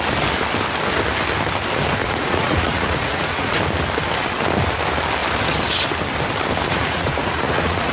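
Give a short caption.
Steady rain falling, many close drops ticking on wet tent fabric and the leaves around it.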